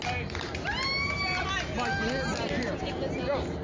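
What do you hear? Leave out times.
Players and spectators calling out and chattering across an open softball field.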